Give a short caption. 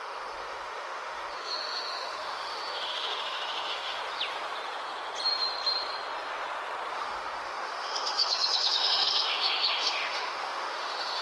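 Birds chirping and trilling over a steady background hiss.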